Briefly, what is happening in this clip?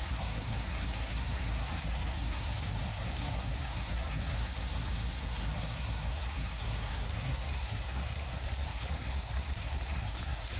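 Freshly rebuilt 36 horsepower Volkswagen Beetle air-cooled flat-four engine idling steadily on its test run.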